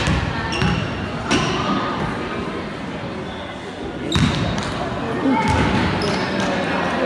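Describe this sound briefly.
Basketball bouncing with sharp knocks on a hardwood gym floor in an echoing gym, over the chatter of a crowd.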